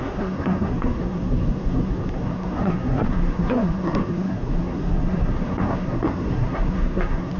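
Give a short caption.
Steam-hauled train on the former Great Western main line running past, its wheels clicking over the rail joints in groups of two or three over a steady low rumble.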